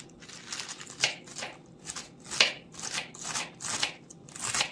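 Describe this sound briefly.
Kitchen knife chopping fresh spinach on a wooden cutting board.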